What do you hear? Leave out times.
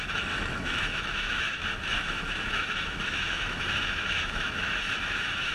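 Motorcycle riding through slow city traffic, with a steady, loud mix of engine and road noise.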